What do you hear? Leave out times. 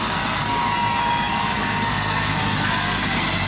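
Ford Transit van driving along the road and approaching.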